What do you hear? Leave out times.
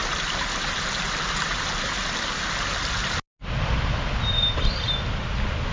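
A stream running steadily with an even rush of water.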